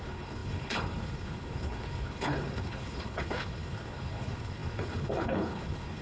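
Fish burgers and green vegetables sizzling steadily on a gas grill's griddle plate, with five sharp clinks of metal grill tools against the grill, the loudest near the end.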